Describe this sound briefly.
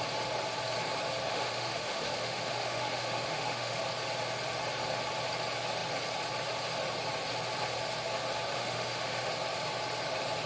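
Steady mechanical hum and whir of a front-loading washing machine running, an even low drone with a broad rushing layer above it and no change in level.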